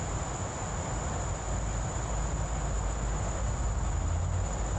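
Steady high-pitched insect drone over a constant rushing hiss, with a low rumble that grows about one and a half seconds in.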